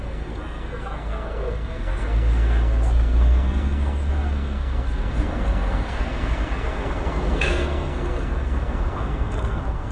Berlin: Vermessungspunkt Friedelstraße / Maybachufer - Klangvermessung Kreuzkölln ::: 18.07.2012 ::: 23:00
Berlin, Germany, 18 July 2012, 23:00